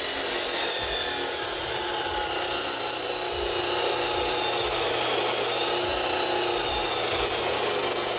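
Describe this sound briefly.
Abrasive-wheel chop saw grinding through 1¼-inch steel round bar: a loud, continuous harsh grinding over the motor's whine.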